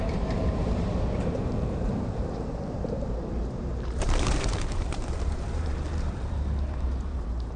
pigeons and trams behind Baltimarket
trams passing by, pigeons and locals walking behin the Baltimarket at Kopli street. (jaak sova)
Tallinn, Estonia, April 2011